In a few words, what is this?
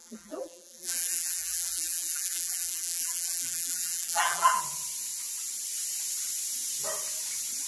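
dog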